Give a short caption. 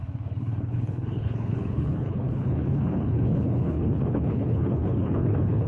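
Motorcycle engine running under way, heard from the rider's seat.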